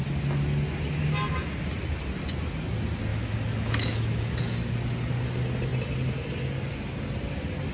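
Road traffic noise carried by a steady low engine hum, with a short vehicle horn toot about one and a half seconds in and a sharp click a couple of seconds later.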